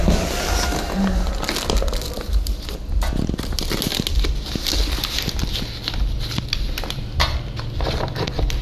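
Large dong leaves rustling and crinkling as hands fold and press them to wrap a bánh chưng rice cake, in irregular small crackles.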